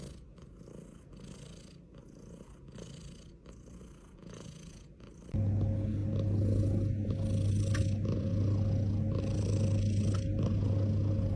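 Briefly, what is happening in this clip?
Domestic cat purring close to the microphone, loud enough to be likened to an engine running.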